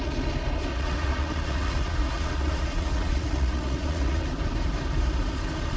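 Oil well gusher blowing out of a derrick: a steady rushing spray of oil and gas with a deep rumble underneath, starting abruptly.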